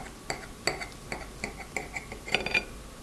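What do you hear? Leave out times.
Steel knife and fork cutting a potato omelette on a plate: a series of light clinks and taps of metal on the plate.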